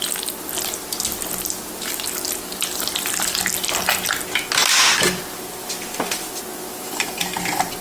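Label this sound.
food processor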